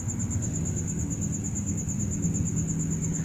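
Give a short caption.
A cricket trilling steadily in a high, evenly pulsing tone.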